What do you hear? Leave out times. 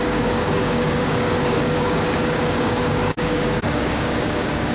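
Plastic recycling and pelletizing line running: a loud, steady mechanical din of electric motors and machinery.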